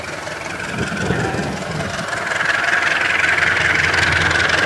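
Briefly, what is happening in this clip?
Diesel locomotive hauling passenger coaches approaching, its engine growing steadily louder.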